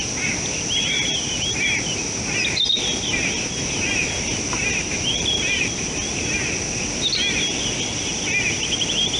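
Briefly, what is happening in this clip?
Birds chirping and warbling in short, repeated phrases throughout, with a few sharper, louder calls, over a steady high-pitched insect drone.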